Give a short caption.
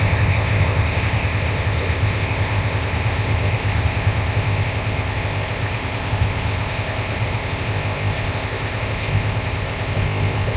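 Diesel railcar engine idling steadily, a low hum under a constant hiss.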